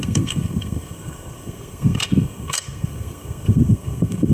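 Rifle being loaded by hand: a few light clicks near the start, then two sharp metallic clacks about half a second apart a little past two seconds in, over the rustle of handling.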